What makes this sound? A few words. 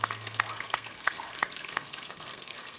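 applause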